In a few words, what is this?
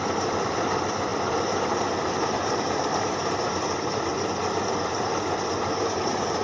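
combine harvester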